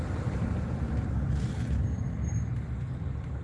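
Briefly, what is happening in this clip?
Cabin noise inside a Mercedes-Benz car being driven: a steady low rumble of engine and tyres on the road.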